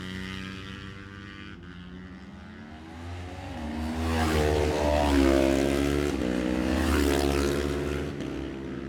Jacksons Ln, Scarborough, UK - Gold Cup 2020 ...
Gold Cup 2020 ... Twins qualifying ... Monument Out ...